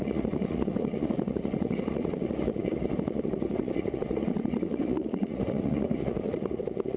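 Narrow-gauge steam locomotive Loch, a Beyer Peacock 2-4-0 tank engine, running downhill on minimal power: a steady rumble of the train rolling along the rails.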